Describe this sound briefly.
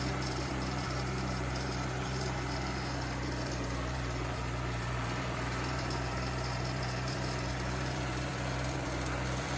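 Farm tractor engine running steadily at a constant low pitch while driving.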